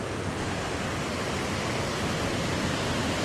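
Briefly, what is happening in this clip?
Wind rushing steadily, an even hiss with no breaks.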